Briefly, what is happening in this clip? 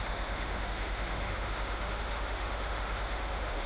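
Twin Caterpillar marine diesel engines running steadily at a high idle of about 1,000 rpm, with a low, dull note.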